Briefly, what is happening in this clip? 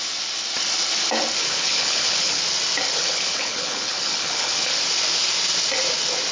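Sliced onions and tomato paste sizzling steadily in hot mustard oil in a non-stick pan, frying until the raw tomato is cooked off. A wooden spatula scrapes and knocks against the pan several times as it is stirred.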